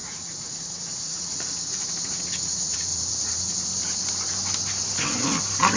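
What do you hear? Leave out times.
Dogs play-fighting.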